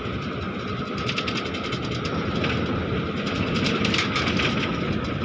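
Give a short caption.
A bus on the move: steady engine, tyre and wind rush at an open window, with a thin steady whine and scattered knocks and rattles from the body.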